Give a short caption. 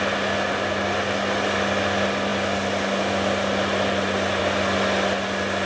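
John Deere X9 combine harvester working a wheat field.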